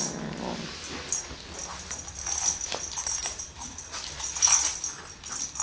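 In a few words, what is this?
kitten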